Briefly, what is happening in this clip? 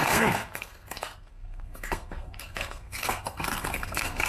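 Clear plastic blister packaging of an action figure crinkling and crackling as it is handled and pulled open, in quick irregular crackles.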